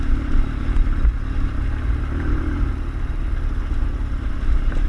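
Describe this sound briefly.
BMW airhead motorcycle's air-cooled boxer-twin engine running steadily while riding off-road, its loudness wavering, over a heavy low rumble.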